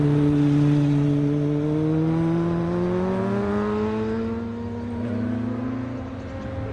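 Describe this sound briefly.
Motorcycle engines, among them a Suzuki sport bike, accelerating hard out of tight bends one after another, each engine's pitch climbing steadily as it revs.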